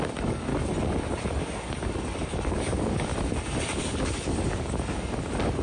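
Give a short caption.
Passenger train running at speed: a steady rumble and clatter of wheels on the rails, with wind rushing past.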